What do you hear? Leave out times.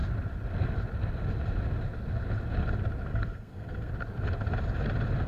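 A steady engine drone, even in level throughout.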